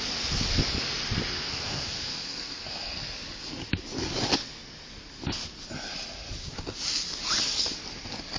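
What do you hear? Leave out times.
Street traffic passing.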